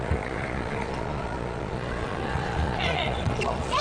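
Low arena crowd murmur between points, with a few soft thuds of a volleyball and a sharper hit about three and a half seconds in as the serve is struck.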